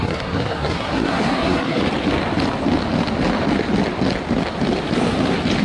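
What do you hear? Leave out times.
Motorised LEGO train rolling on plastic LEGO track, heard close up from a camera riding on a wagon: a fast, dense rattle of plastic wheels on the track.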